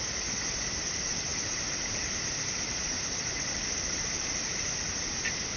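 Steady high-pitched insect chorus ringing without a break, with one short chirp about five seconds in.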